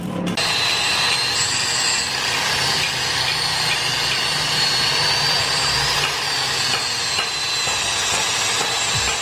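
A handheld electric power tool working metal runs steadily, with a high whine that wavers slightly in pitch. It cuts in abruptly under half a second in.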